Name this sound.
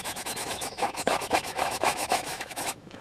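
sandpaper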